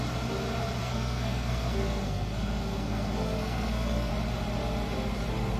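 Small Shantui crawler bulldozer's diesel engine running steadily as it works, a low, even drone.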